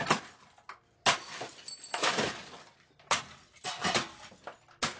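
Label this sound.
coffee machine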